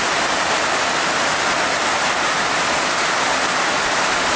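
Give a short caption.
Heavy rain falling in a steady, dense hiss that does not let up.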